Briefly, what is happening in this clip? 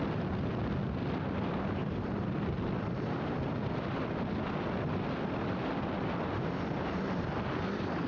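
Rally car engines running, a steady idle.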